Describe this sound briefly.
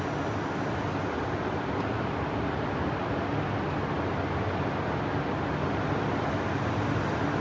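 Fruit processing line conveyor machinery running steadily.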